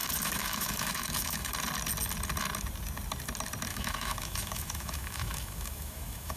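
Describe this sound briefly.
Wilesco model steam traction engine running under steam.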